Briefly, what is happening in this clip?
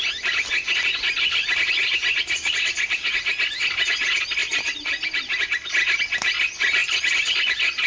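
A bird-lure recording played through a small speaker: a loud, dense, continuous chorus of high chirping calls.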